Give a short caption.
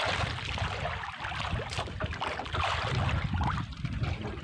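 Water sloshing and lapping against a small boat's hull in uneven surges, with wind rumbling on the microphone.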